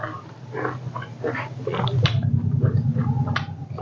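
Close-miked eating by hand: wet chewing and lip-smacking with many sharp clicks, over a low hum that grows louder after about two seconds.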